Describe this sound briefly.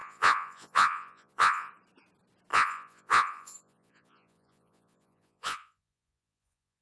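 Yorkshire terrier barking.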